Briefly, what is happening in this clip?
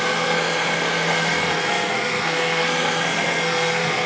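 Outboard motor of a towing speedboat running steadily at speed, an even drone over a constant rush of wake water.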